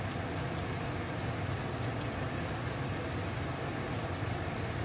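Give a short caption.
A wok of prawns cooking in a sauce over a stove: a steady low rumble with a lighter hiss above it, unchanging throughout.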